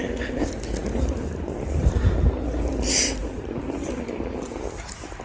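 Wind buffeting the phone's microphone in a snowfall: a steady low rumble with stronger gusts a little past one and a half seconds in, easing off near the end. A short hiss cuts through about three seconds in.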